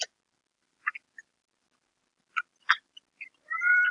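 A domestic cat gives one short, faint meow near the end, over near silence broken by a few faint clicks.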